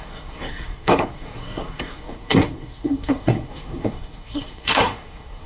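Long, thin wooden rolling pin rolling dough thin on a wooden board, giving a few sharp knocks: the loudest about a second in, about two and a half seconds in and near the end. Softer taps come in a quick run between them.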